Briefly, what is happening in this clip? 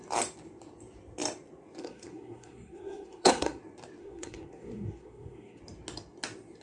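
Scattered clicks and knocks of a stainless steel mop rod and its black plastic holder with steel plate being handled and pressed together while a mop refill is fitted.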